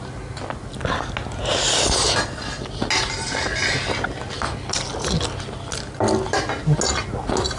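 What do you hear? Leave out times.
A person chewing mouthfuls of buff chowmein noodles close to the microphone, with wet mouth sounds and many short clicks as a metal fork and spoon scrape and tap on a ceramic plate.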